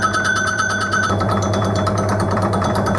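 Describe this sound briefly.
Small metal lathe running, a hand-ground cutter taking a cut across a spinning cast-aluminium faceplate: a steady motor hum under a higher cutting whine with a fast, even ticking.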